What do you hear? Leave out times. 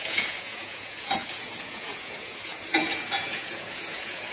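Idli-batter dumplings sizzling softly and steadily in oil in a paniyaram pan, with scattered light clicks of a spoon against the pan as they are turned.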